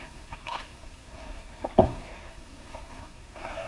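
Hard plastic toy horse being handled on a tabletop: faint rustling of fingers on plastic, one sharp knock about two seconds in as plastic meets the table, and a brief rubbing squeak near the end.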